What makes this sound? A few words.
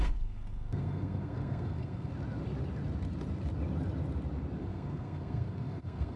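car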